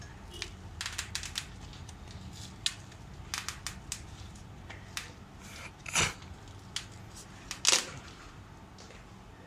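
Taped foam rubber insulation on an air-conditioning pipe joint crackling in short irregular bursts as a hand presses and squeezes it, the two loudest about five and a half and seven and a half seconds in; the insulation is waterlogged from a leak at the joint. A steady low hum runs underneath.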